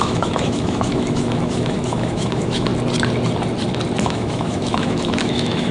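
Yellow Labrador retriever licking peanut butter off a knife blade: a scatter of faint tongue and lip-smacking clicks, one sharper click about four seconds in.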